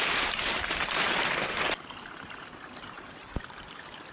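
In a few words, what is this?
footsteps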